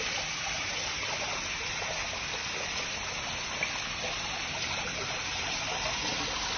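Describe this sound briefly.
Steady rush and splash of water falling into a garden fish pond from its waterfall feature.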